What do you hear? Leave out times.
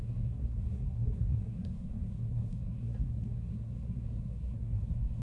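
Steady low drone of an engine running at one even speed, with a few faint clicks over it.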